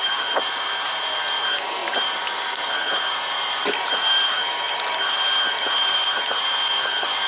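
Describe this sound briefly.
Steady, high-pitched whine of shop machinery.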